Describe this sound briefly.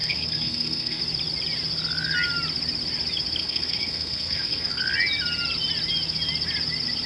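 Outdoor wildlife ambience: a steady high-pitched insect drone under many overlapping bird chirps.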